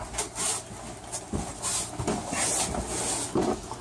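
Footsteps on a wooden floor with light rustling, a few soft irregular steps, and one louder bump near the end.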